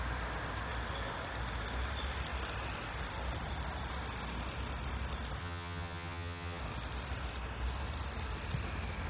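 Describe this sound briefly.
Steady, high-pitched chorus of night-calling frogs and insects, briefly breaking off a few times, over a low hum.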